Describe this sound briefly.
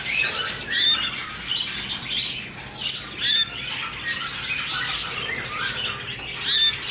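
A roomful of small cage birds, canaries and finches, chirping and calling over one another in a dense, continuous chatter of short, high calls.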